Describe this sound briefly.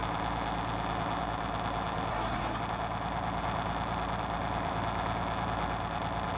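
Allis-Chalmers WD45 diesel tractor's six-cylinder diesel engine running steadily under load while pulling a rollover plow through stubble.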